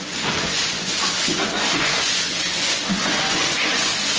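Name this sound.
plastic bag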